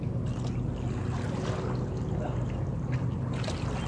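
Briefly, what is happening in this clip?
Small waves lapping against shoreline rocks over a steady low rumble.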